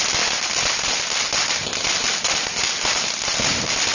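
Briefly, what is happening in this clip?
Hercules Red Label tin fountain firework spraying sparks: a steady hissing rush dense with rapid crackling pops. It starts with a sharp burst as it catches and runs on without a break.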